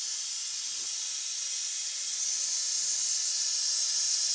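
Steady hiss of air rushing through a coolant vacuum-fill tool as it pulls vacuum on the Chevrolet Bolt EV's battery cooling system, growing a little louder about halfway through.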